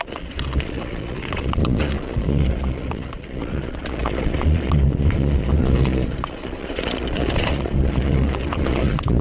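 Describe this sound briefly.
Mountain bike riding fast down a dirt trail: wind buffeting the camera microphone and tyres rolling over dirt, with frequent clicks and rattles from the bike over bumps.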